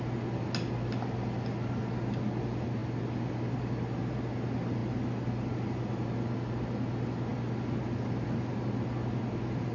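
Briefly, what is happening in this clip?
A steady low mechanical hum with even background noise. There are a few faint ticks.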